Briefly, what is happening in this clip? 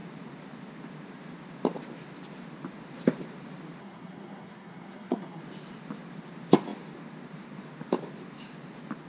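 Tennis balls struck by racquets and bouncing on the court in a baseline rally.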